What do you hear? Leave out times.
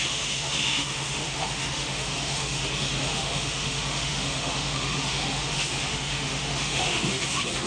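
Firefighting hose nozzle spraying a steady jet of water and foam onto a burned truck.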